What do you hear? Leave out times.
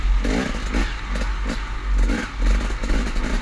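KTM enduro dirt bike engine, revving up and down as it is ridden hard along a woods trail.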